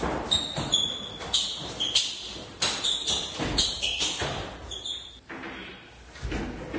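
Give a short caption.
Running footsteps and repeated thuds on a tiled bathroom floor.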